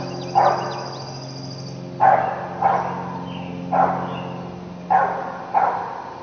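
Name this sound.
animal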